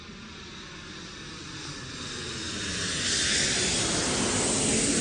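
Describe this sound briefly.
Jet airliner flying past.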